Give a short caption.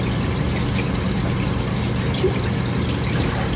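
Aquarium filter running: water trickling steadily over a constant low hum.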